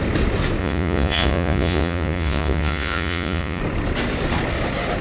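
A covered hopper sand car rolling along the rails during switching, its wheels rumbling on the track, with one sharp metallic clank about a second in.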